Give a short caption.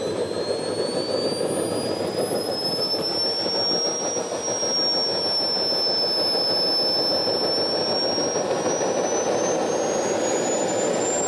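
Model turboprop turbine of a large-scale RC Pilatus PC-21 starting and spooling up, driving its five-bladed propeller.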